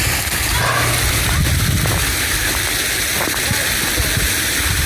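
Water trickling steadily over the stones of a small rocky stream, with irregular low thumps and rumbles over it.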